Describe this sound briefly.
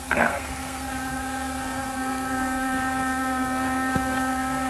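A steady droning tone with a stack of overtones, holding one pitch and slowly growing a little louder.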